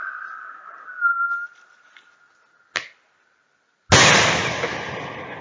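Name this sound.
whistle rocket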